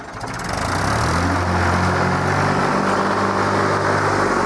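Farm tractor's diesel engine running as the tractor drives up close, growing louder over the first second and then holding a steady, loud note.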